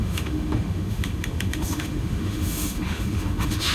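A hardcover picture book being handled: a handful of light clicks, then soft paper rustles as a page is turned near the end.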